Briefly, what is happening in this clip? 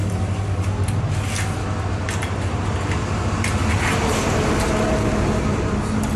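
Red corded electric drill boring into aluminium profile tubing.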